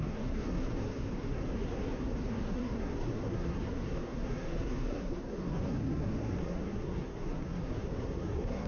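Kawasaki Ninja 650's parallel-twin engine running steadily while the bike is ridden at road speed, under heavy wind noise on the microphone. The engine note shifts slightly about five and a half seconds in.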